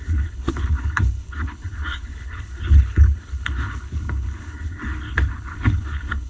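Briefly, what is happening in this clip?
Glue stick rubbed across paper and hands pressing small paper cut-outs down onto a postcard, with irregular dull thumps on the tabletop.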